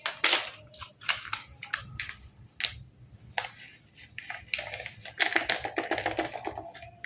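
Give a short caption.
Crinkling and rustling of a plastic spice sachet being snipped open with scissors and its powdered masala tipped into a small plastic jar.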